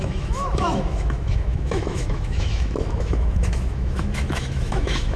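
Tennis ball struck by rackets and bouncing on clay during a rally: four sharp pops spaced one to two seconds apart.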